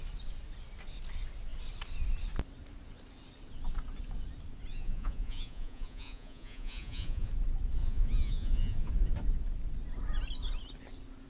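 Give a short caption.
Birds chirping and calling repeatedly in short phrases throughout.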